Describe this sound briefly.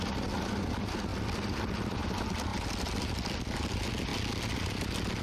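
LEGO City train running on plastic track: a steady rumble of the electric motor and plastic wheels rolling over the track joints, heard close up from a camera riding along the track.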